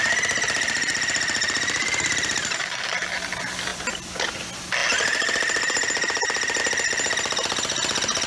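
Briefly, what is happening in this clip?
Harbor Freight Hercules 15-amp electric breaker hammer pounding in four bursts of rapid blows over a high motor whine. The last burst runs longest, and there is quieter clatter between the bursts.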